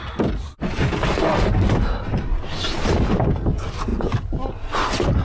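Eddyline Skylark kayak's hull scraping and knocking against rock in uneven bursts as it is dragged up a steep rock face, with the paddler's strained breathing.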